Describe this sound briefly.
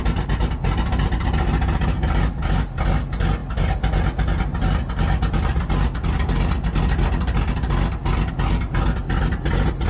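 1974 Chevrolet C60 truck engine idling steadily with the choke out, shortly after a cold start with no priming, with a quick even pulsing beat.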